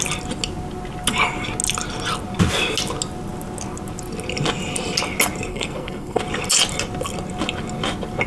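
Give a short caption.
Close-miked mouth sounds of eating saucy seafood boil meat: wet chewing and lip smacking, with many short, sharp smacks and clicks at irregular intervals.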